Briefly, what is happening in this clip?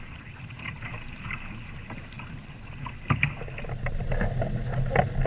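Water rushing and splashing against the hulls of a Topcat sailing catamaran under sail.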